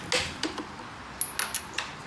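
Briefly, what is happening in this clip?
Steel pin clicking against the steel die block of an HM HEN handmade-pellet mould as it is pushed into the pellet holes one after another.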